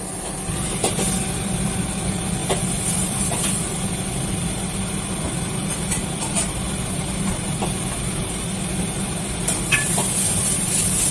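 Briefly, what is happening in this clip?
Commercial kitchen din: a steady low rumble from the extractor hood fan and gas wok burner.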